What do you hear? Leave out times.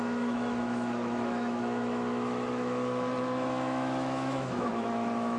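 Peugeot 106 A5K rally car's engine heard from inside the cockpit under hard acceleration.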